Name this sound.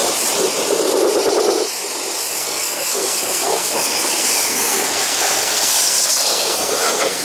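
water spray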